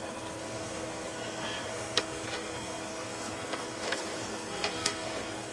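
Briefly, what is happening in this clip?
A few sharp clicks and light plastic handling noises from a Memorex DVD player as its front-panel buttons and eject mechanism are worked, over a steady low hum.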